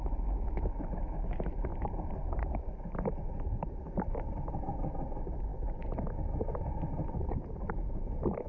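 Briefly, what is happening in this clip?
A small boat on the water.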